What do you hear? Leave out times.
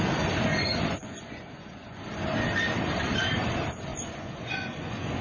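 Industrial stainless-steel date dicing machine and its feed conveyor running, cutting dates into small cubes: a steady, loud mechanical noise that drops away briefly a few times.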